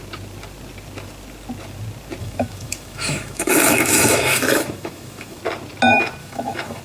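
Slurping up a mouthful of glass noodles from a bowl of hotpot soup, loud for about a second and a half in the middle, amid small chewing and mouth clicks. A couple of seconds later, one sharp clink of a utensil against the ceramic bowl, ringing briefly.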